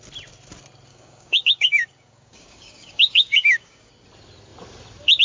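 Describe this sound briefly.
Red-whiskered bulbul calling.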